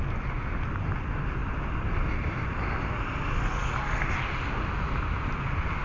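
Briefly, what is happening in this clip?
Wind rushing over the microphone of a moving bicycle, with steady rumble from tyres on the pavement and traffic noise.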